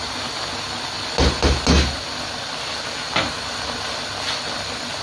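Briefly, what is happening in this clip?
A spatula knocking against a non-stick wok as stir-fried vegetables are turned.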